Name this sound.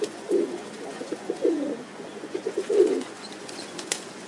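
dove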